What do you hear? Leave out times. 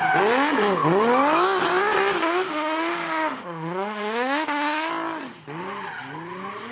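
BMW E46 drift car's engine revving hard.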